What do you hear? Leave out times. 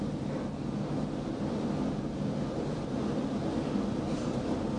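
1974 KONE inclined elevator car travelling along its inclined track.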